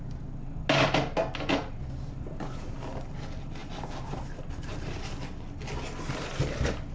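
Handling of a small cardboard hockey card box. A sharp knock about a second in is followed by a few lighter clacks, then the rustle and scrape of cardboard flaps and packaging as the box is opened and the pack slid out.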